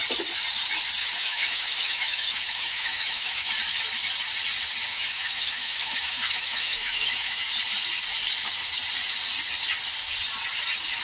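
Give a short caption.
Skewered mutton boti kababs frying in oil on a flat griddle over a medium flame, giving a steady, even sizzle.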